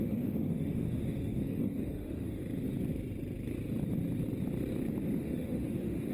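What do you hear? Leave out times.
Motorbike ridden along a bumpy dirt track: a loud, steady low rumble of engine and wind on the microphone.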